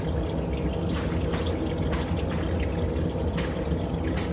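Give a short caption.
Steady rushing background noise with scattered light clicks of a steel glassblowing tool against the neck of a blown-glass ornament on its blowpipe.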